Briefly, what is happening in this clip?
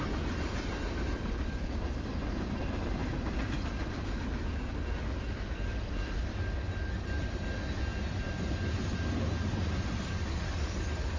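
Freight train cars rolling past steadily, steel wheels clacking over the rails with a low rumble.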